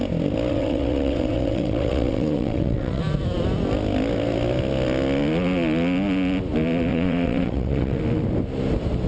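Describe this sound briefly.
Motocross bike engine heard from onboard, revving up and down over and over as the rider accelerates, shifts and backs off around the track.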